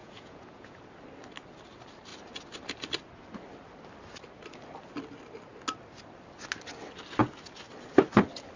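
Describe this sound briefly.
Small metallic clicks, taps and scrapes of hand tools working on the rusty metal housing of an old electric motor: terminal nuts being loosened.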